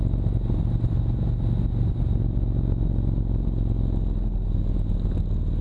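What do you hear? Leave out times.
Harley-Davidson Road Glide Ultra's V-twin engine running steadily under way, picked up by a camera mounted on the bike.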